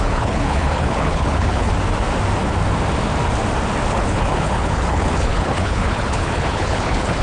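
Steady outdoor city background noise: a low rumble with a hiss over it and no distinct events.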